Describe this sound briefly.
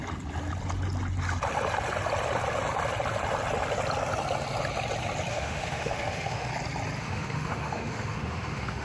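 Outdoor field sound dominated by a low rumble of wind on the microphone.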